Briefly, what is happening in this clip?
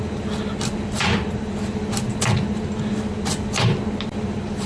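Kitchen knife slicing a peeled carrot thinly on a plastic cutting board.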